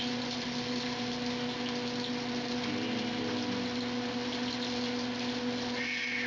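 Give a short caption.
Two goose breasts sizzling in a hot cast-iron pan of butter and oil, over the steady hum of a kitchen range-hood vent fan.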